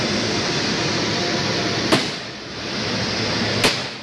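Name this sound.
firecrackers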